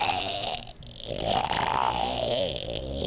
Sound effects > Animals
vocal zombie growl 2